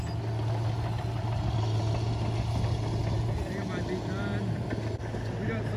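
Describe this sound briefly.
Diesel engine of a Caterpillar crawler bulldozer running, with its steel tracks clattering as it drives past.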